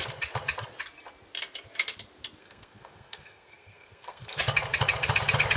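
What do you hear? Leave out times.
Villiers WX-11 stationary engine on a generating set: two short spells of clicking and rattling as it is worked on by hand.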